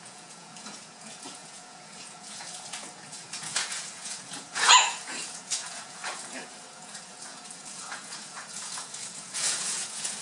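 Seven-week-old toy poodle puppy playing with a plush toy rat: soft scuffling and rustling on a wooden floor, with one short, loud puppy yip about four and a half seconds in and a flurry of scuffling near the end.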